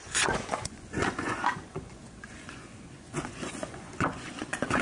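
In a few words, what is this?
knife chopping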